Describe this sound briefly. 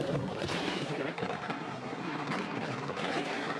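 Wind buffeting the microphone, over the steady rushing noise of a Boeing 737-800's CFM56 jet engines on final approach to land.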